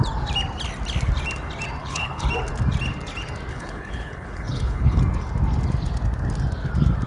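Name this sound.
siren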